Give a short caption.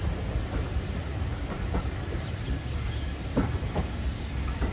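A train rolling along the track: a steady low rumble of wheels on rails, with irregular sharp clicks as the wheels cross rail joints.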